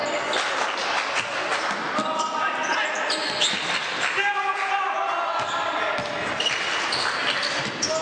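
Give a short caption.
Basketball bouncing on a sports-hall court during play, with voices of players and spectators calling out across the hall.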